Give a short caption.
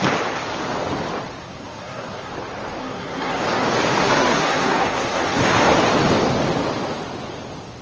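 Ocean surf.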